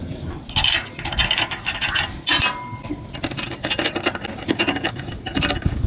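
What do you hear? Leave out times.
Wrench turning a bolt on a galvanized steel solar-panel mounting bracket.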